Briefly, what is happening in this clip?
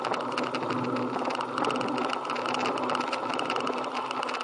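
Motorcycle engine running steadily with a fast, even mechanical rattle.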